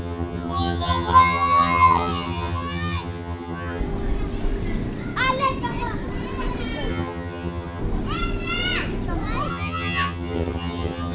Parc de la Villette, Avenue Jean Jaurès, Paris, France - Parc de la Villette 1
recorded w/ Zoom H4n
2 August 2014